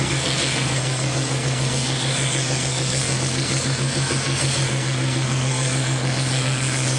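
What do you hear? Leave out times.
International Harvester turbo diesel tractor engine running flat out under full load, a loud steady drone as it drags a weight-transfer pulling sled.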